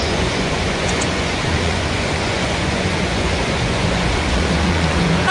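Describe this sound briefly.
Steady rushing of a fast, rocky mountain river mixed with road traffic noise.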